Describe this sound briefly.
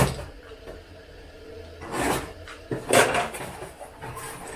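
Cardboard parcel being opened: a utility knife slitting the packing tape.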